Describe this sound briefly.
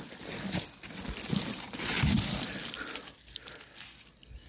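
Rustling and crunching of footsteps and of a person brushing through oak scrub, dry leaves and grass, in irregular bursts.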